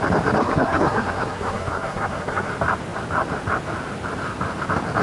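Black coloured pencil scratching on paper in quick, short shading strokes, several a second, faint.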